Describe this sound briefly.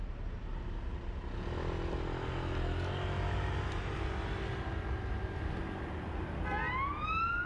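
An emergency vehicle's siren wails.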